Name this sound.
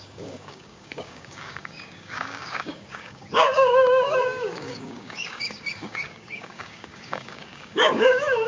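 dog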